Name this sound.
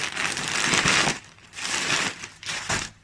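plastic bag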